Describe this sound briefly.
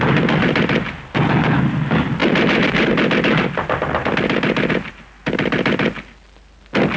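Battle gunfire: repeated bursts of rapid machine-gun fire.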